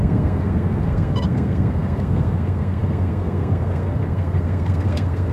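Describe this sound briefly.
Steady low engine rumble from a large container ship and the tugs assisting her across the water.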